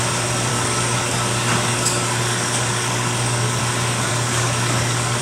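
Wall-mounted garage door opener motor running, driving its chains and belt as it moves the sectional door: a steady low hum.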